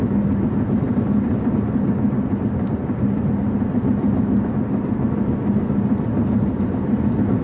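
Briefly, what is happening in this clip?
Steady drone of a car cruising at highway speed, heard from inside the cabin: even road and engine noise with a constant low hum that does not change.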